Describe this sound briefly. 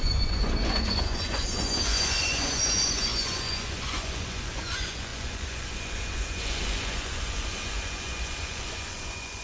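Steam train rolling slowly through a station, its wheels squealing high on the rails over a steady hiss of steam.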